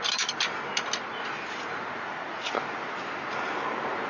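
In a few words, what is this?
socket wrench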